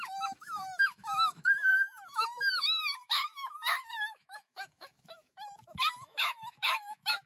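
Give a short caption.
A litter of eight-to-nine-week-old blue and red heeler and livestock guardian puppies whining and yipping, many short high cries overlapping with hardly a break.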